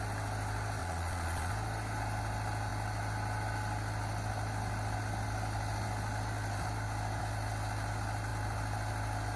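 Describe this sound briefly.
2007 Dirt Boss JC60 skid steer's engine running steadily at idle.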